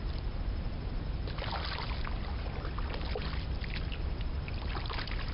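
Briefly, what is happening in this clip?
A small channel catfish being reeled in to the bank.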